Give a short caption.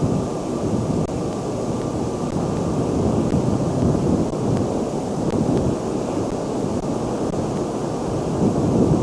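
Wind buffeting the microphone of a camcorder, a low rumble that swells in several gusts.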